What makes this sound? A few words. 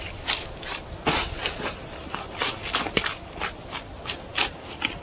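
scraping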